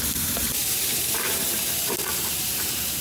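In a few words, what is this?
grilling meat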